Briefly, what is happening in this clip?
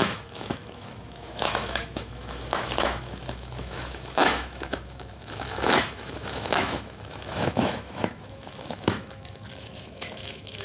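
A grey plastic courier mailer bag and its clear plastic wrapping are being torn open and crumpled by hand. The rustling is irregular, broken by sharp crackles.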